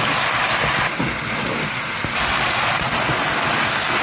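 Chicken, potato and onion filling frying in oil in a pan, sizzling steadily, with a sharp click about three seconds in.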